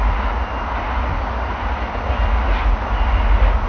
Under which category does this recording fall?
Soundscapes > Urban